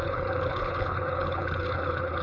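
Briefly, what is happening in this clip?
Westfield sports car's engine running as the car drives along, heard from on board with wind and road noise.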